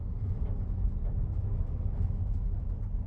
Anykščiai, Lithuania, in a train
tourist train stops at the crossroads